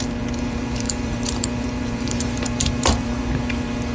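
Small metal parts of a Gilbert HO locomotive's reverse mechanism clicking and clinking lightly as the unit is worked loose from the frame by hand: a handful of scattered clicks, the sharpest about three seconds in. A faint steady low hum runs underneath.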